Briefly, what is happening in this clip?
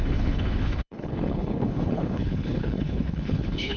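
Engine and road noise from inside a moving vehicle on a wet road.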